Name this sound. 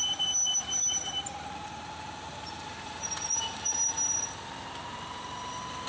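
traffic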